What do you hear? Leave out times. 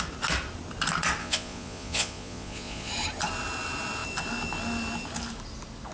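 Plastic mechanism of a MiniDV camcorder: a quick series of sharp clicks.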